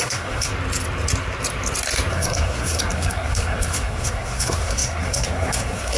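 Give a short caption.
A black and white tegu crunching a giant African land snail in its jaws: irregular sharp cracks and clicks of the shell breaking.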